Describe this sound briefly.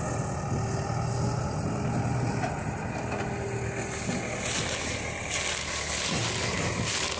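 JCB backhoe loader's diesel engine running steadily at a fairly even pitch.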